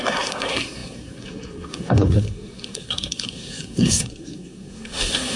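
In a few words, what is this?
kayak paddle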